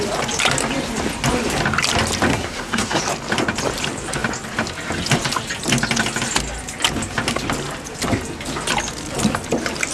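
Kitchen prep noise: many scattered knocks and clatters over a steady rush of running tap water.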